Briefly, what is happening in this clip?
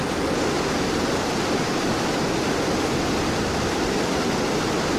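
Steady rush of churned water in a cruise ship's propeller wash and wake.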